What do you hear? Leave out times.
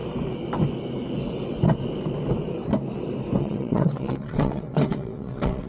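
Alpine coaster sled running down its steel tube rails: a steady rumble from the wheels on the track, broken by frequent sharp, irregular clacks and knocks.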